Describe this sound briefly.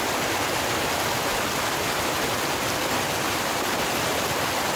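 Steady rushing noise like running water, such as a mountain creek.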